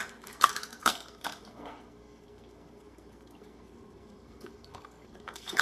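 Chicken broth handled and poured: a few knocks and clicks of the carton and cup, a quiet pour into a measuring cup, then near the end a louder splash as the cup of broth is tipped into the Instant Pot's steel inner pot.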